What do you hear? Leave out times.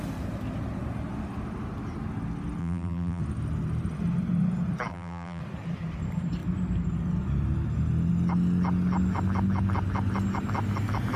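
Road traffic running past a crosswalk.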